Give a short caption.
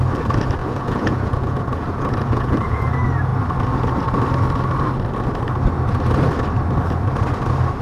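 Motorcycle engine running steadily on the move, with road and wind noise.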